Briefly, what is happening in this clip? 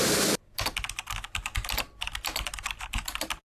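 A waterfall pouring steadily.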